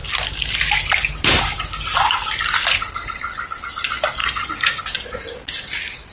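Shallow swamp water dripping and splashing lightly as hands work in it at a fishing hole, with scattered small ticks and one sharp tick about a second in.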